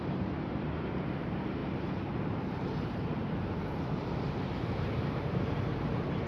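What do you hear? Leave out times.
Steady low rumble of engine noise mixed with wind buffeting the microphone, without a break.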